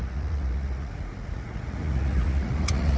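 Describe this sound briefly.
Car driving, heard from inside with the side window partly open: a steady low road and engine rumble.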